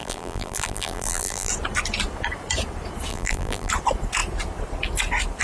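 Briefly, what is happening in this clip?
Close-miked eating of braised pork and rice: chewing with many sharp, wet mouth clicks and smacks, over a steady low hum.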